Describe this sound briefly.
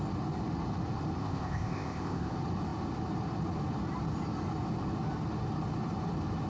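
Steady cabin noise inside a Boeing 747-400ER on approach, the engines and the airflow over the extended flaps heard from a seat by the wing.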